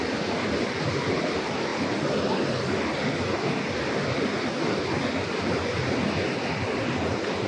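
River water pouring over a low dam spillway, a steady, even rush.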